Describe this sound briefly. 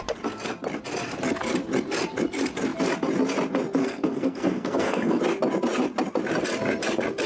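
Hand tools scraping and shaving the fibrous wood of a palm trunk being hollowed into a boat, in rapid, repeated rasping strokes.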